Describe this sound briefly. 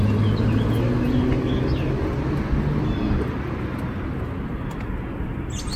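Small birds chirping outdoors in short repeated calls over a steady low background rumble.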